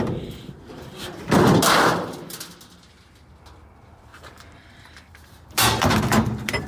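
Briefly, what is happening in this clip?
Thin steel sheet-metal cabinet panels being wrenched, bent and knocked about, making rattling bangs and clatter in several bursts.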